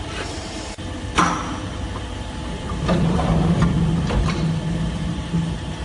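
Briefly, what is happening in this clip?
Round duct seam closer at work: its roller head presses along the seam of a galvanized sheet-metal duct over a steady machine hum, with metallic clanks and rattles of the sheet.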